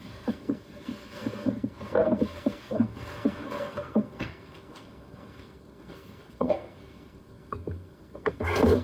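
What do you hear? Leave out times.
Scattered knocks, clicks and clatter of things being handled, over a faint steady hum.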